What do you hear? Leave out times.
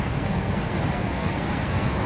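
Steady outdoor background noise: a low rumble with a hiss above it and no clear tones.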